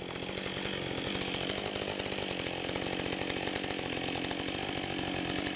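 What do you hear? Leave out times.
Husqvarna 562 XP two-stroke chainsaw idling.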